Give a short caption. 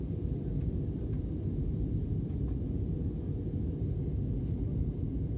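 Steady cabin noise of an airliner in flight: a low, even rush of jet engines and airflow, heard inside the cabin from a window seat.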